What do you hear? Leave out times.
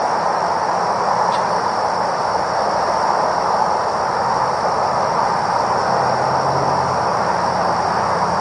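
Steady chorus of insects at dusk: one constant high-pitched tone over a continuous background hiss, unchanging throughout.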